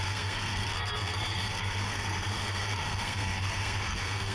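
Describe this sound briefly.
Quadcopter drone's electric motors and propellers whining steadily in flight, heard close up from its own onboard camera, over a low hum.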